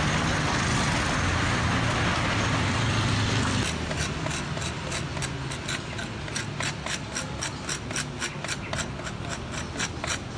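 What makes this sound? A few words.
street traffic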